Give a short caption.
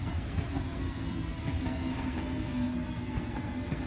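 Double-deck electric passenger train passing by on the rails, a steady rumble of wheels with repeated clicks over rail joints and a faint whine.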